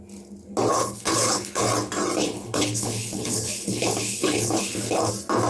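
Perforated metal ladle stirring and scraping roasting sesame seeds and spices in an aluminium kadai, in a run of quick scraping strokes that starts about half a second in.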